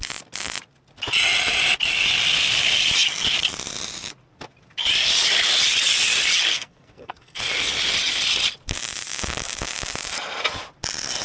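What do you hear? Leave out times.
MIG welding arc crackling and hissing in short runs and tacks that start and stop abruptly.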